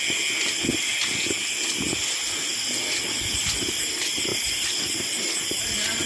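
Dense chorus of night insects, a steady high shrill in several stacked pitches, with irregular soft footsteps on a grassy path underneath.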